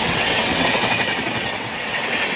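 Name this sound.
train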